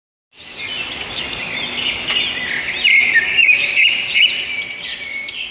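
Small birds chirping and twittering, many short high calls overlapping. The chirping fades in about a second in, is busiest around the middle, and thins out toward the end.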